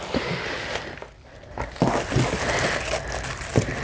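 Clear plastic bag crinkling as it is handled and unwrapped, with a few light knocks; it goes quieter briefly between about one and two seconds in.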